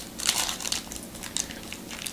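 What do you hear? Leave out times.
Foil wrapper of a baseball card pack being torn open and peeled back by hand: several crinkling crackles.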